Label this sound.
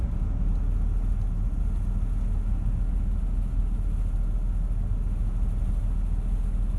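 boat engine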